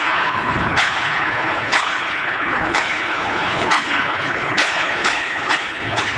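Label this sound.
knocking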